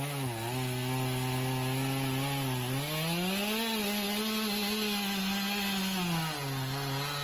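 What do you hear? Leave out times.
A crane's engine running steadily.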